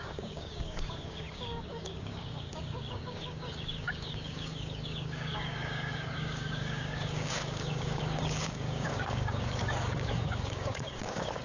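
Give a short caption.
Young native chickens clucking with the odd short call, amid scattered knocks and scraping from the cardboard box they are being let out of.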